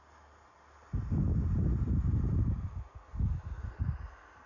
Soundscapes > Nature
Wind on top of Mt. Marseilleveyre
Wind in Calanques National Park, top of Mt. Marseilleveyre.